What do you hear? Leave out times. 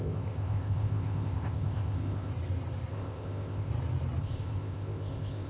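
Steady, loud low machine hum, like a motor or engine running.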